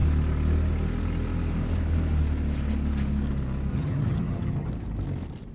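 A vehicle's engine running steadily as it drives, a low hum that fades away near the end as it slows.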